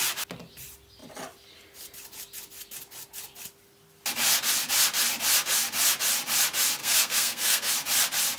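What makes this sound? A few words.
hand sanding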